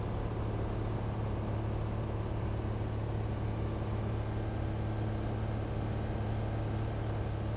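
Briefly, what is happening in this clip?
Cessna 182's piston engine and propeller droning steadily, heard from inside the cabin as an even low hum.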